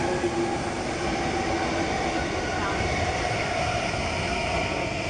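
MTR East Rail Line electric train pulling into a station platform and running past close by: a steady rumble of wheels on rail with whining motor tones that shift in pitch.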